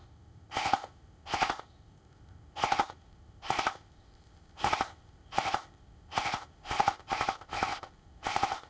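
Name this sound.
airsoft gun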